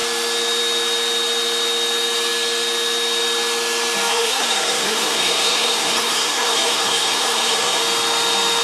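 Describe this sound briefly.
One-horsepower router on a CNC machine switching on sharply and running steadily at high speed as its bit cuts a 3 mm deep groove in PVC lumber.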